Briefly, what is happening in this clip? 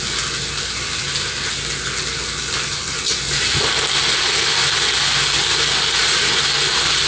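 Bacon-wrapped chicken sizzling inside a closed flip-style waffle iron.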